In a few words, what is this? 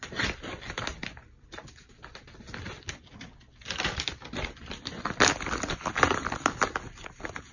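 snack packet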